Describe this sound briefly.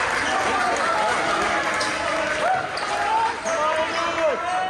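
Indoor volleyball game in a reverberant gym: sharp knocks of ball contacts and play on the hardwood.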